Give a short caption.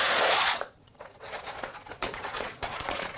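Cast-iron sole of an old long bench plane scraped along 50 grit sandpaper on glass.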